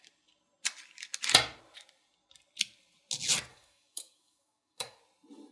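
Neodymium magnetic balls clicking and snapping together as blocks of them are lifted, set down and joined: a series of sharp clicks and short rattles at uneven intervals, the loudest about a second in.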